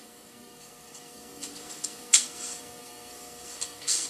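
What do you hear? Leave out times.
Loose metal hardware being handled.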